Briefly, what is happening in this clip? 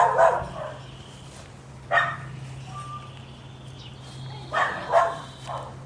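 A dog barking repeatedly in short clusters of barks.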